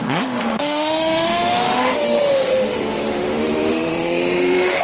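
Two-stroke three-cylinder engine of a Kawasaki triple-powered KV75 minibike (the KV250) revving as the bike accelerates. Its pitch rises, dips briefly about two seconds in, then climbs again.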